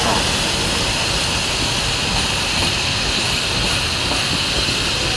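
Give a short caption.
Passenger train behind a CC 201 diesel locomotive rolling slowly past: steady wheel-on-rail rumble with a high hissing band, a few knocks late on, gradually fading as the coaches go by.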